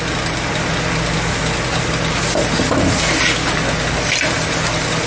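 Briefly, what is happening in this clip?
A hammer tapping a punch set into the centre of a spark plug held in a steel vise, driving the centre electrode and porcelain insulator down out of the plug shell. A few faint clicks come first.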